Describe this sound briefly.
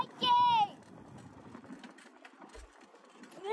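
A young girl's short, high-pitched voice sounds without clear words.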